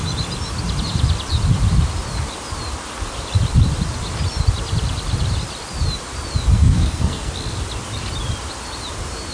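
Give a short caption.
Small birds chirping and singing, over an irregular low rumble of wind buffeting the microphone.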